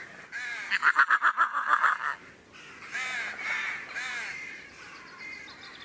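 Harsh animal calls: a fast, loud run of them about half a second in, then several separate calls.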